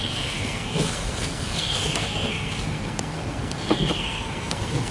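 An animal calling: four high whistled calls, each sliding down in pitch over about half a second, the second and third close together. A few light rustles and taps in dry leaves come through, loudest near the end.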